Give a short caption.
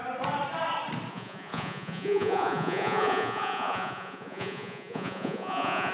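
A basketball bouncing on a hardwood gym floor in short sharp knocks, with indistinct voices of players and spectators talking and calling out over it in a large hall.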